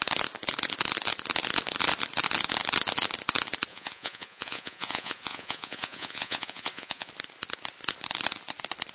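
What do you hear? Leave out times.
Cutting Edge Fireworks Armadillo Fountain, a ground fountain firework, burning: a faint fuse hiss.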